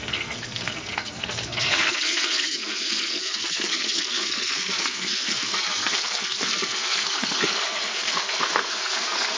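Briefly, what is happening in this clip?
Hot oil in a turkey fryer pot bubbling and sizzling hard around a whole turkey, a dense steady hiss.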